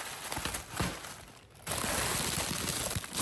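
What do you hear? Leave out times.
Plastic wrapping being handled, crinkling and crackling in quick little clicks.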